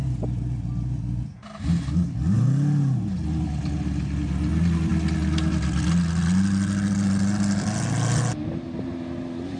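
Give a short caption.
Off-road vehicle engine driving hard, its revs rising and falling, with a couple of abrupt cuts in the sound.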